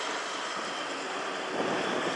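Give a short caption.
DAF XF articulated tanker truck driving past close by.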